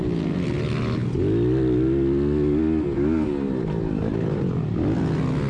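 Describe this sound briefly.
A 1996 Honda XR100R's four-stroke single-cylinder engine, heard from on the bike while racing on a dirt track, revving up and dropping back again and again.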